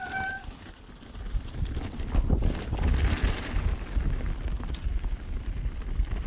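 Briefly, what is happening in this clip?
Mountain bike riding down a wet, muddy trail: the tyres rumble over dirt and roots while the bike rattles and clicks.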